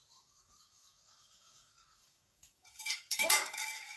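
A small hard object drops and clatters on a wooden floor about three seconds in, then rings and rattles for about a second and a half.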